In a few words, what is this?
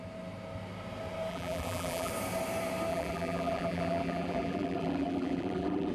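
train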